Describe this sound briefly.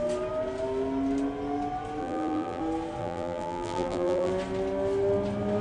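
Hankyu 8000 series train's Toshiba GTO VVVF inverter whining as the train pulls away, heard from inside the car: a steady tone.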